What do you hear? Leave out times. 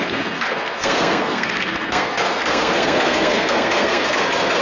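Heavy small-arms gunfire in a firefight: automatic rifles firing rapid, overlapping shots almost without pause.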